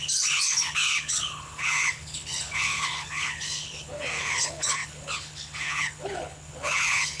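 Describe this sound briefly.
Lories (captive parrots) screeching.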